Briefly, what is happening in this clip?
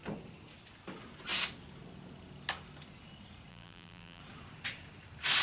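Window frame being fitted into a wooden wall opening: a few sharp knocks.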